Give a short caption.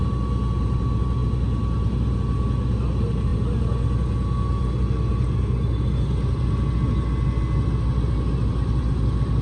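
A vehicle engine idling steadily: a constant low rumble with a thin, steady whine running over it.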